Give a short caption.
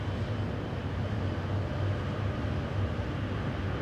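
Cruise ship Le Champlain's engines giving a steady low drone as the ship passes close by.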